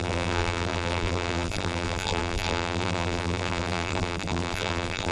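Light, sharp taps at irregular intervals, about eight of them, as the head of a Clausing milling machine is tapped over a little at a time to bring it into tram.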